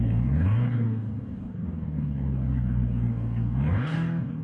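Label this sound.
car engine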